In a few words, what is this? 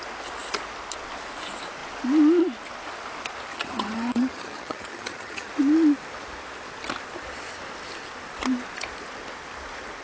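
stream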